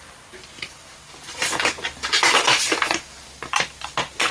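Small craft tools and their plastic holders being picked up and set down on a plastic cutting mat: a flurry of light clicks and rustling about two seconds in, then a few single taps near the end.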